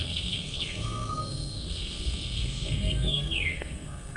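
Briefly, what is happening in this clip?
Birds chirping and singing over a steady background hiss.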